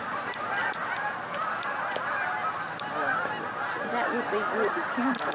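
A large flock of Canada geese honking in flight overhead, many calls overlapping into a continuous chorus. A few sharp clicks stand out above it.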